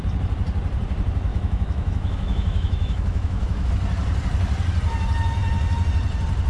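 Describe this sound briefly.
Road traffic: a steady low rumble of engines.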